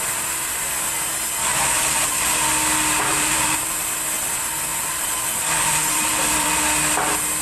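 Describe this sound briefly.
Large sawmill band saw running steadily with a constant hum, its blade cutting planks of red timber.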